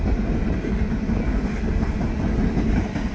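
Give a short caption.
Freight train's coal hopper cars rolling past at close range: a steady rumble of steel wheels on the rails with clickety-clack over the joints.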